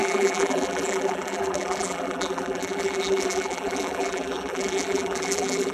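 Model trains running around their tracks: a steady mechanical whir of electric motors and gearing, with light clicking of wheels on the rails.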